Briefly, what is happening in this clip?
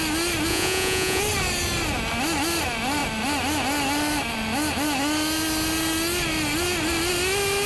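Two-stroke nitro engine of a Bycmo RC car heard from on board, revving up and down as it accelerates and lifts around the circuit. The pitch climbs and drops over and over.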